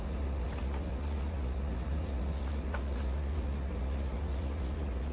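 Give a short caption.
A steady low hum, with faint clicks and light rustles of paper sheets being lifted off a stack of drawings and laid aside.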